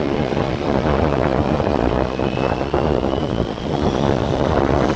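Airliner jet engines running at the airport: a steady, rumbling noise with a faint whine rising in pitch from about two to four and a half seconds in.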